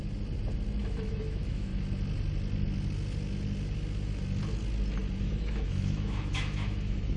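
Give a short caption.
Diesel engine of a backhoe loader running steadily under load while it digs with its rear arm.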